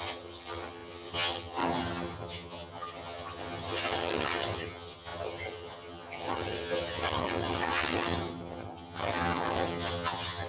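Feet wading and splashing through shallow water on a rocky mine-tunnel floor, an uneven surge of water every second or two.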